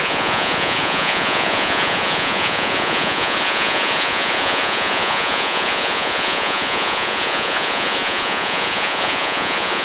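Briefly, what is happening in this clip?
Steady rain falling: an even hiss of rain with scattered drop ticks.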